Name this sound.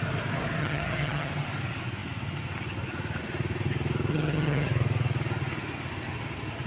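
engine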